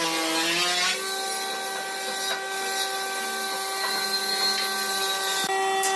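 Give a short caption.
Wooden spatula scraping and smearing glue along the edges of wooden boards.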